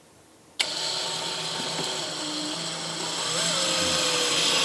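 Cordless drill/driver driving a long screw through the particleboard sides of two cabinets to join them, with no pilot hole drilled. The motor starts suddenly about half a second in and runs on steadily, its pitch sinking slowly.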